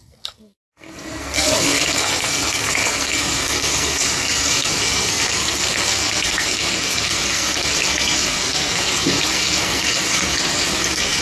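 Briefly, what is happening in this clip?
Sliced onions sizzling in hot oil in a kadai.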